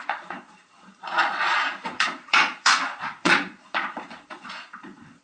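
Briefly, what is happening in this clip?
Hockey sticks knocking against a ball and the concrete floor during a floor-hockey game, with the ball bouncing: a quick string of sharp clacks.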